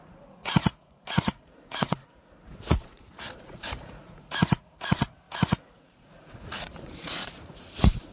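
Airsoft gun firing single shots, a sharp crack roughly every half second to second, about a dozen in all, with short pauses between groups.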